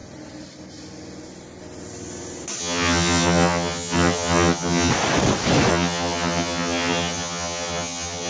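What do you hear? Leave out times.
Hypertherm MAXPRO200 plasma torch on a CNC cutting table, its arc cutting steel plate with a loud, steady hiss.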